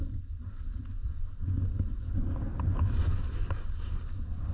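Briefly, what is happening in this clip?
Wind buffeting a body-worn action camera's microphone.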